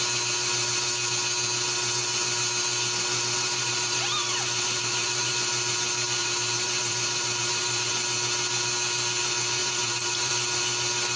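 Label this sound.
hum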